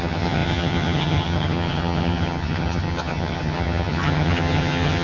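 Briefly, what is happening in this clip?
Wind buffeting the microphone: a low rumble under a steady rush of noise, with a few faint clicks.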